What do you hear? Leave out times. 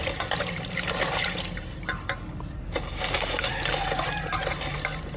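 Hands swishing and rubbing small crabs in water in a stainless-steel bowl, to wash them: continuous sloshing and splashing with frequent small clicks and knocks.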